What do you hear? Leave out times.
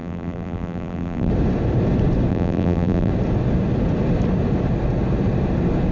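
Strong wind buffeting the microphone in a blizzard, a gusty rumble.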